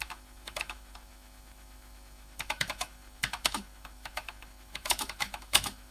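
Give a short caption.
Typing on an Acorn Electron home computer's keyboard: irregular key clicks in quick runs with short pauses, over a steady electrical hum.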